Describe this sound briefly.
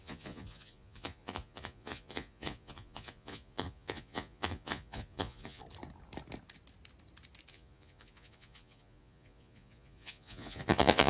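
Foil wrapper of a Kinder Surprise Maxi chocolate egg crinkling as the egg is handled and turned in the hands.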